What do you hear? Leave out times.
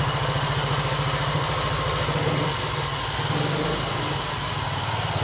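1936 Husqvarna 40SV's 350 cc side-valve engine kick-started and catching at once.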